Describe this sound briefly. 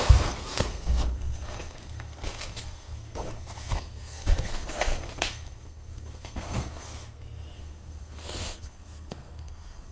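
Cardboard shipping box being opened by hand: packing tape tearing and cardboard flaps rustling and scraping, with irregular taps and knocks on the box.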